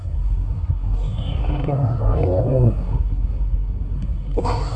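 A man's long, drawn-out groaning yawn, growing louder and stopping abruptly about three seconds in, with a shorter vocal sound near the end. A steady low hum runs underneath.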